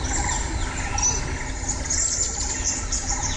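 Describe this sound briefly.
Many birds chirping and calling together: a busy run of short, high chirps, with a lower repeated call now and then.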